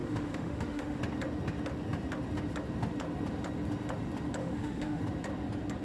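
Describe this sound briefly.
Roll-to-sheet laminated sheet separator machine running steadily as it separates laminated prints from the roll.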